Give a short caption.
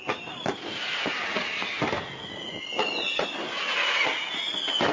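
Fireworks display: a rapid, irregular series of bangs.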